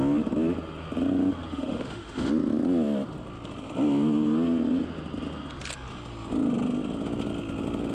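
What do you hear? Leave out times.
KTM 150 XC-W two-stroke single-cylinder enduro engine under changing throttle.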